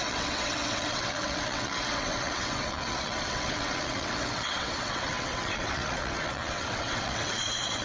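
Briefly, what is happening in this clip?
YQ-200 automatic glass bottle washing machine and its bottle conveyor running, a steady machinery noise, with a few sharp clinks of glass bottles knocking together on the line.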